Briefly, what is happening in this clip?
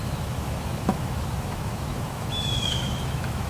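Woodland birds calling.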